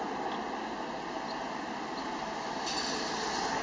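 Steady outdoor background noise with no single clear source, an even hiss that grows a little brighter about three seconds in.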